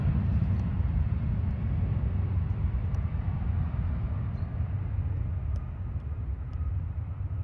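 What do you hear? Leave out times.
Bombardier CRJ1000 regional jet's two rear-mounted General Electric CF34 turbofans spooling up for takeoff.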